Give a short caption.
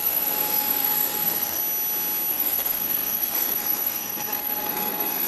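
Wren 100K Pro model jet turbine running at high RPM with a steady high-pitched whine and rushing exhaust.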